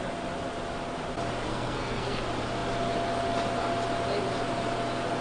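Steady whirring machine noise from air-handling equipment at the end of a jet bridge by a parked airliner's door, with a held mid-pitched whine; a lower steady hum joins about one and a half seconds in.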